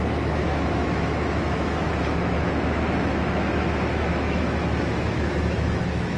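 Passenger train carriages rolling along the next track: a steady, loud low rumble that does not rise or fall.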